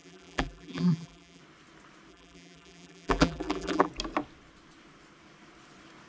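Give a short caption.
Paint tubes and their caps being handled on a wooden work table.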